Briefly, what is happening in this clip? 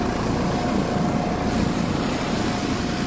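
Eurocopter EC155B helicopter running on the ground, its twin turboshaft engines and main rotor turning steadily: an even turbine whine over the rotor and engine noise.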